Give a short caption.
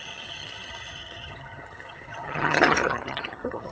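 Scuba diver's regulator breathing underwater: soft hisses of inhalation alternating with loud bursts of exhaled bubbles.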